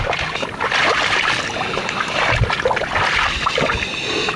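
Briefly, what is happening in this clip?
Water buffalo and a wooden plough sloshing and splashing through the mud and water of a flooded rice paddy.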